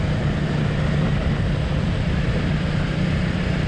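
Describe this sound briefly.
Motorcycle engine running steadily while riding, with heavy wind rushing over the microphone.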